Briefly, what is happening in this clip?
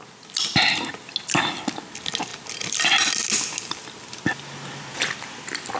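Close-miked mouth sounds of a man chewing a meal of fish, potatoes and red cabbage with creamy dip: wet chewing, lip smacks and many small clicks, with a metal fork scraping and tapping on a glass plate between bites.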